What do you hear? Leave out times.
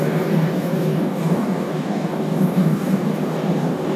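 Metro train accelerating out of a station, heard from inside the car.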